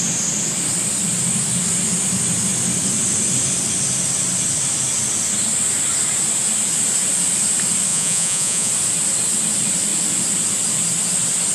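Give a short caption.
A steady, high-pitched chorus of insects droning outdoors.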